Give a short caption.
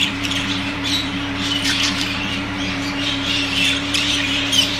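Budgerigars chattering: a continuous warble of quick chirps, clicks and short squawks, now and then louder, over a steady low hum.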